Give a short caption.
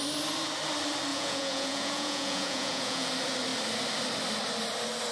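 Ford 8630 pulling tractor's turbocharged diesel engine winding up to full throttle and running hard while it drags the pulling sled down the track.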